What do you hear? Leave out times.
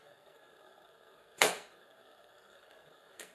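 Drel CON-EAS-1301 3.6 V cordless screwdriver running as it drives a long screw into pine.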